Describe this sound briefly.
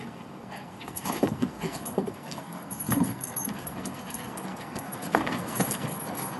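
A Siberian husky and a Shiba Inu play-wrestling: scattered short dog noises and scuffling, with sharp clicks throughout.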